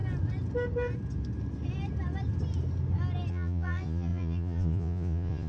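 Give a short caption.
Steady road and engine noise inside a moving car.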